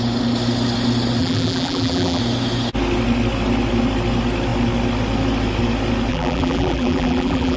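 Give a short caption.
Horizontal boring mill running with an end mill cutting a steel block.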